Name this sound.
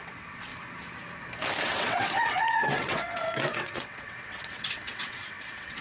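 rooster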